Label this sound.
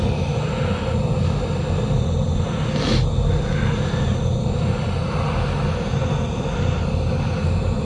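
blowtorch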